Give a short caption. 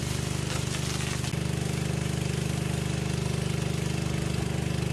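Pressure washer running steadily for water-washing a platform deck: a loud motor hum with a fast, even pulsing.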